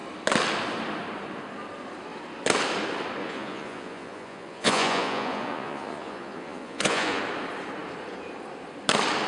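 Soldiers' boots stamping on a stone floor in a slow ceremonial march: a single loud stamp about every two seconds, five in all, each ringing on in a long hall echo.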